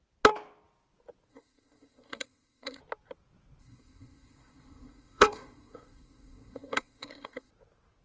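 Two sharp rifle shots about five seconds apart, each with a short ringing tail, and lighter clicks and knocks between them.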